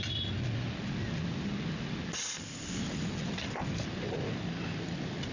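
Light clicks and taps as stainless steel frame pieces and a TIG welding torch are handled, over a steady low background hum. A brief hiss about two and a half seconds in.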